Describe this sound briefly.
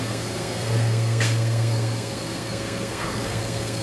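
Haas VF-4SS vertical machining center running.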